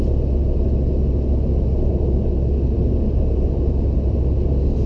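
Steady low road and engine rumble inside a car's cabin while driving along a motorway.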